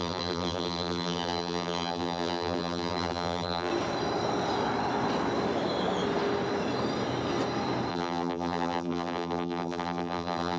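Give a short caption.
Passenger train coaches rolling past, their steel wheels squealing on the rails in high, wavering tones over a steady rumble.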